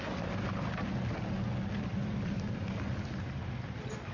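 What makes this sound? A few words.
motor scooter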